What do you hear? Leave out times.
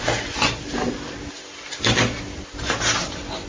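Small plastic Play-Doh tubs being handled: lids pulled off and snapped on, tubs clacking as they are set down and shuffled in the box. An irregular run of light clicks and knocks.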